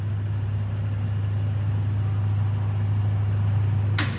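Hydraulic pump motor of a Fendo 350M band saw humming steadily as it lifts the saw arm on its automatic rapid upward travel, blade stopped; it cuts off suddenly near the end as the arm reaches the top.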